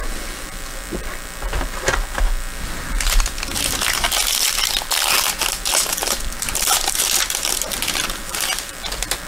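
The foil wrapper of a trading-card pack being torn open and crinkled by hand. The crackling is sparse at first and grows dense from about three seconds in until near the end.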